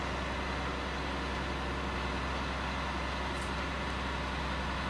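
Vibratory pile hammer, driven by a hydraulic power pack, running steadily as it drives a steel tubular caisson into soft ground.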